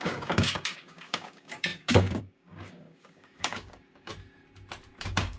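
Irregular knocks, clunks and rustling from an e-bike battery charger and its cable being handled on a workbench, with the loudest thunks about 2 s in and near the end.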